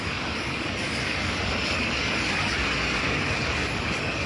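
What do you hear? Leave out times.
Freight train cars, mostly autoracks, rolling past close by: steel wheels running on rail, swelling louder and softer as cars go by.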